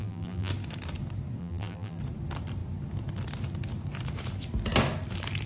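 Scissors cutting open a black foil blind-bag pouch: repeated small clicks of the blades and crinkling of the foil, with one louder crackle about four and a half seconds in.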